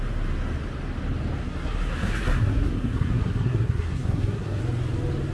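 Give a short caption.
Street traffic of cars and motorbikes passing, with low engine rumble.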